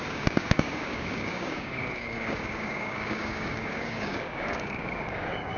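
A quick run of four sharp fireworks cracks about a second in. Under them runs the RC flying wing's steady high motor whine with a constant rush of wind on the on-board microphone.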